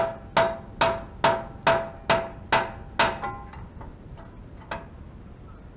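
Hammer striking a metal part of a hay mower, each blow ringing briefly. Eight evenly spaced blows at about two a second, then after a pause two more near the end.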